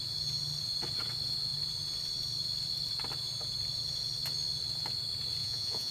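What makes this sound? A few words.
insects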